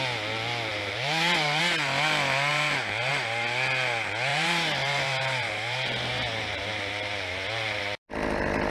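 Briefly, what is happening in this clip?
Two-stroke chainsaw cutting wood, its engine pitch sagging under load and climbing again as it revs, over and over.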